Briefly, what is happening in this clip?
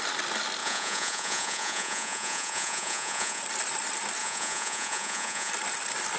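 A motorised Corona hand grain mill, driven by an old cordless drill motor running off a 12 V supply in low gear, running steadily with a loud, continuous metallic rattle and clatter as it grinds.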